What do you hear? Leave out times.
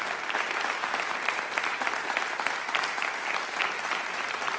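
Concert audience applauding.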